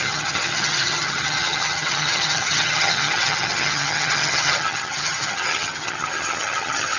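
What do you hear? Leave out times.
Knocks and clicks of handling on a wood lathe.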